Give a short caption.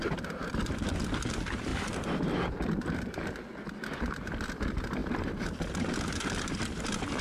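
Mountain bike descending a rough trail, with tyres on dirt and rock and the bike rattling and clattering over constant bumps. Steady wind noise on the action-camera microphone.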